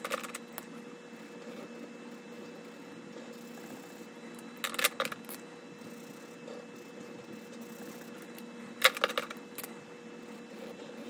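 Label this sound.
marker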